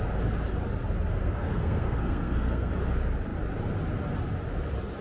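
Saen Saep canal express boat running under way, heard from on board: a steady, loud low engine rumble with a haze of noise above it, easing off a little near the end.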